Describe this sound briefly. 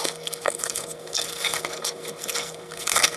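Hands unpacking phone-repair parts: a cardboard box, clear plastic trays and bubble wrap rustling and crinkling, with clicks and taps.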